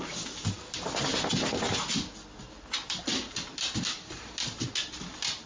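An Alaskan Malamute's claws clicking and scuffing irregularly on a hardwood floor as the dog moves about.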